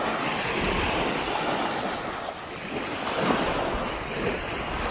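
Small waves washing and breaking onto a sandy shore, swelling and fading, with wind rumbling on the microphone.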